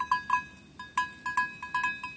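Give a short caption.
A small bell on a grazing sheep, clinking irregularly as the animal crops grass and moves its head.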